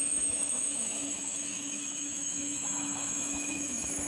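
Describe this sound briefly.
TGV Atlantique trainset's passenger cars rolling slowly past on the rails, with a steady high-pitched squeal and a steady low hum over the running noise of the wheels.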